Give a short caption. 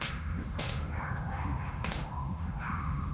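Campfire burning, wood crackling with sharp irregular pops over a low steady rumble.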